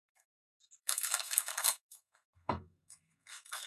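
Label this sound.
card pack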